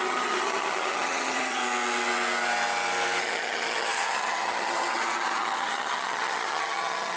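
Paramotor (powered paraglider) engine and propeller flying low overhead: a loud, steady, buzzing drone that cuts off suddenly at the end.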